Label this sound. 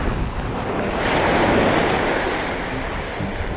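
ocean waves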